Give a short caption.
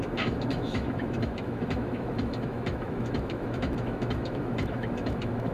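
Steady road and engine noise heard inside a Honda's cabin at freeway speed: a continuous tyre rumble and drivetrain hum, with a few faint ticks along the way.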